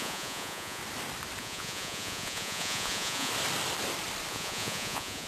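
Small sea waves washing against a rocky shore, mixed with wind on the microphone: a steady rushing noise.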